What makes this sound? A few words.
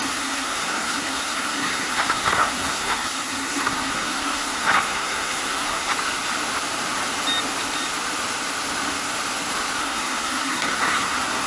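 shovel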